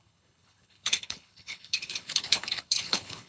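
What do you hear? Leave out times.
Sharp metallic clicks of a spanner working the fuel-injector line fittings on a Nissan 2500 cc marine diesel engine.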